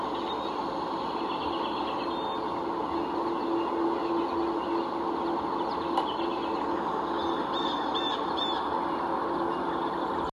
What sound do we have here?
Sound effects > Animals
birds chirping in the morning.